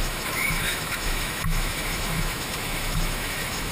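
A few faint clicks and knocks from hands working on the ATV's wiring, the sharpest a little over one and a half seconds in.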